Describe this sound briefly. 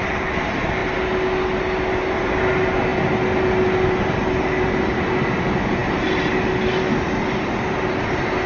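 Airbus A320-232 jet, with IAE V2500 turbofan engines at takeoff thrust, heard through its takeoff roll and climb-out.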